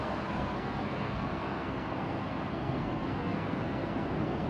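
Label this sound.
jet engine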